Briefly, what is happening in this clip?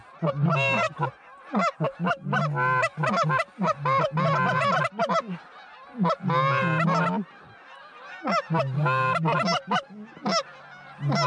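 Canada goose honks and clucks in rapid, loud runs of short calls, with brief pauses between the runs.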